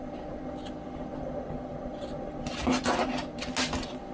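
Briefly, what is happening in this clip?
Scissors snipping through the strand ends of a T-shirt-yarn tassel, trimming them level: a handful of short, separate cuts.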